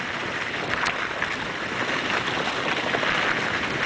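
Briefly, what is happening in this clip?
Steady rushing of wind on the microphone of a camera riding on a descending mountain bike, mixed with the tyres rolling over a dirt trail covered in dry leaves.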